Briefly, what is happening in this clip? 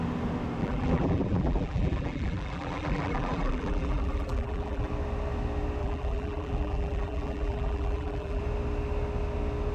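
2003 Carrier WeatherMaker 2.5-ton heat pump outdoor unit running through a defrost cycle with a steady mechanical hum.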